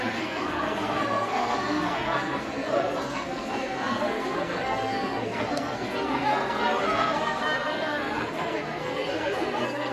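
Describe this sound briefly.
Crowd chatter: many women's voices talking over one another at once, with no single voice standing out.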